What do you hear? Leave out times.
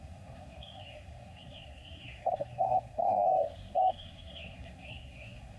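Spotted dove cooing.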